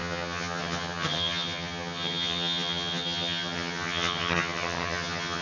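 Muddy rainwater running steadily down a small ditch channel and pouring through a plastic basket held in the flow. A high, thin steady tone comes and goes in the middle.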